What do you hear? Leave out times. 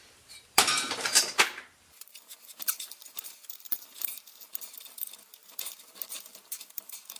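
Socket ratchet clicking in quick runs and small steel parts clinking while the camshaft bearing cap bolts of a BMW M54B30 cylinder head are undone and the caps lifted off.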